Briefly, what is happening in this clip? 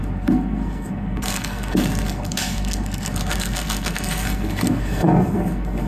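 Crinkling and rustling of something being handled close by, with a few soft thumps.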